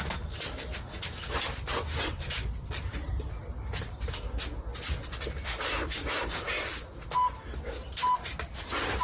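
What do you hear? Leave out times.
Boxing shoes shuffling and scuffing on patio tiles during shadowboxing footwork.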